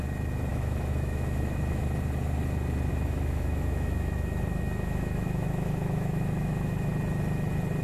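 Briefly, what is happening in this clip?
Medical helicopter in flight heard from inside the cabin: a loud, steady drone from the rotors and engine that swells and eases a little, with a thin, steady high whine on top.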